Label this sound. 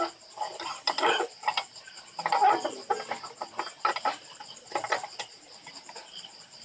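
scooter gears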